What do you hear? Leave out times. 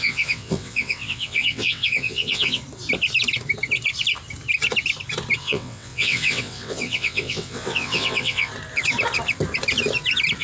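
Herati hen with her chicks: the chicks peep continuously in quick runs of short high chirps, while the hen clucks low now and then. Sharp taps come as the birds peck at feed on the floor.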